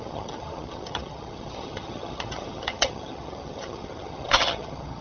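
A few light, sharp clicks and taps, then a short rattle of clicks about four and a half seconds in, as a hand handles the propeller of a small model diesel engine that is not running.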